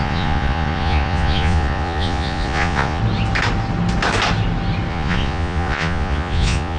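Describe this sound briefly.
Outdoor ambience: small birds chirping in short calls while the tones of a wind chime ring on and slowly die away, over a steady low hum.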